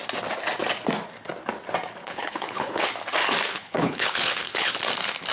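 Small cardboard blind box being opened by hand, with scattered clicks and scrapes, then a metallic foil blind bag crinkling continuously from about two and a half seconds in as it is pulled out and handled.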